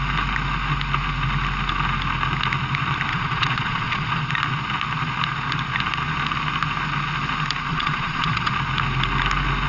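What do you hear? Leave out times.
Rain tapping on a stopped car's windscreen and roof over the low, steady hum of its idling engine, with many sharp drop ticks.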